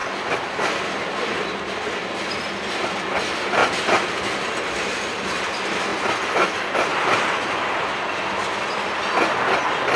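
Freight train tank cars rolling past with a steady rumble, their wheels clacking over rail joints in irregular pairs of clicks.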